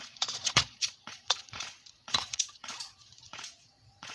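Leaves and stems rustling and crackling right against the camera in irregular bursts, with one sharp snap about a second in.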